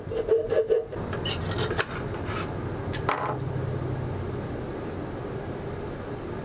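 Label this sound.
handsaw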